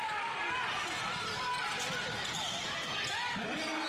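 Basketball bouncing on a hardwood gym court during a game, with players' voices and shouts.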